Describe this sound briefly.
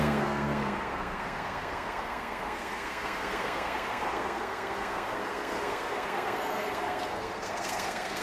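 Steady street traffic at a city intersection.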